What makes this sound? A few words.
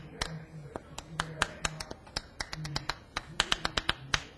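clicks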